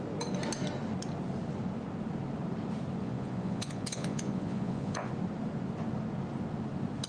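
A spoon clinking against a ceramic bowl and dish as filling is scooped out and spread onto steaks: scattered sharp clinks in small clusters, over a steady background hum.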